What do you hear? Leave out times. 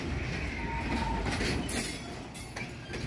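Freight train wagons loaded with containers and tank containers rolling past: a steady rumble and clatter of wheels on the rails.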